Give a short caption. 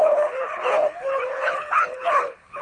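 A pack of beagles baying over one another, many hounds calling at once while running a rabbit.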